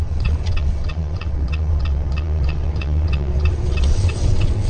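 Jeep Gladiator's turn-signal indicator ticking evenly, about three clicks a second, over the low rumble of the truck driving, with one louder click just at the start.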